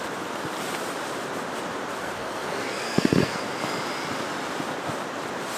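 Steady rushing of fast river water from the rapids alongside. About three seconds in comes a brief cluster of knocks, gear being handled as a packraft is loaded.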